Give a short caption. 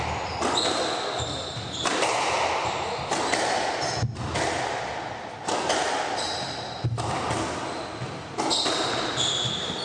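Squash rally: the ball cracks off rackets and the court walls in quick succession, each hit ringing in the enclosed court. Sneakers squeak briefly on the wooden floor between shots.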